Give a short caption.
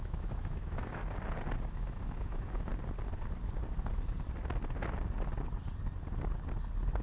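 Wind buffeting the microphone of a phone held at the window of a moving car, over the car's engine and road noise. It is a loud, steady rumble that gusts.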